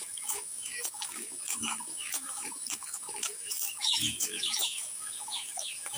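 Close-up eating sounds: biting and chewing a fried chicken leg on the bone, with a scatter of sharp clicks and crunches.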